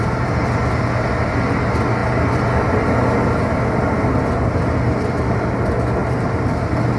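Recorded ocean waves playing in the background: a steady, even rush of surf with a faint low hum beneath.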